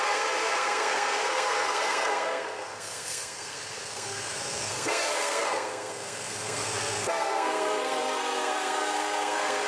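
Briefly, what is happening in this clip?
Diesel freight locomotive air horns sounding over passing trains.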